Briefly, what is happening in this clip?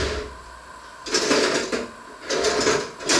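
Kitchen clatter from things being handled.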